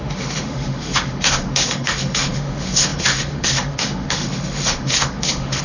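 A deck of oracle cards being shuffled by hand: a run of quick, irregular card flicks and snaps, several a second, over a low steady hum.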